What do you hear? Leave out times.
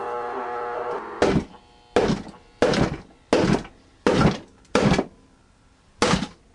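Hatchet chopping into a cheap particleboard subwoofer cabinet. About nine heavy blows in quick succession crack and splinter the board. Quieter crunching and rattling of broken pieces follow.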